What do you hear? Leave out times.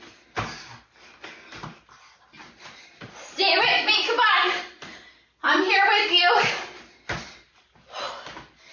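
A woman's voice in short spoken bursts.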